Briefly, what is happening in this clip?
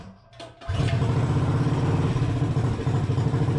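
Predator 212 single-cylinder four-stroke engine on a minibike, fitted with 1.2 ratio rocker arms and a header pipe, pull-started with its recoil cord.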